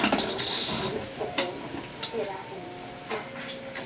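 Sharp clicks and taps from handling a Samsung Galaxy S4 smartphone in the hands: a quick cluster of clicks just after the start, then single clicks spaced out through the rest.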